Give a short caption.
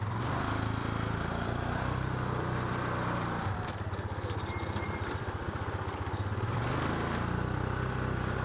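Yamaha Rhino utility vehicle's single-cylinder engine running while pushing a snow plow blade, its note rising and falling a few times with the throttle.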